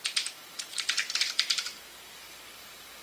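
Typing on a computer keyboard: a few separate keystrokes, then a quick run of them, stopping about two seconds in.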